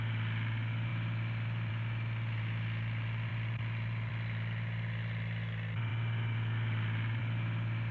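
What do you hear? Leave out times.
Ford diesel tractor engine running steadily while pulling a plough through heavy soil: a low, even drone.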